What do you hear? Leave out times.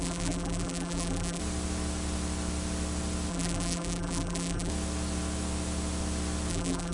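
Steady electrical mains hum with a constant hiss, unchanging throughout; no arena sounds stand out above it.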